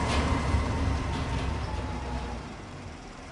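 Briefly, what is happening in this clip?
A 20-ton industrial road roller's engine running as the roller passes over the wooden board holding the tungsten carbide ball.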